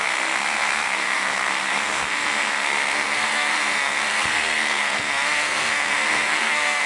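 Tandem pair of Cox .049 two-stroke glow engines geared together, running at high speed with a steady, high-pitched scream whose pitch wavers only slightly.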